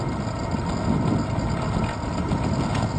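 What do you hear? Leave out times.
Steady wind buffeting and road rumble picked up by a handlebar-mounted GoPro Hero 2 on a bicycle rolling along asphalt, a loud, low, wavering rush.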